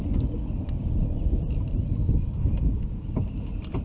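Low, uneven rumble of wind buffeting the microphone, with a few faint clicks.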